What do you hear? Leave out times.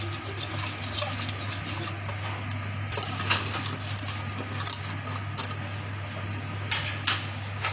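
Wire balloon whisk beating cake batter in a stainless steel bowl, its wires scraping and clicking against the metal. A steady low hum runs underneath.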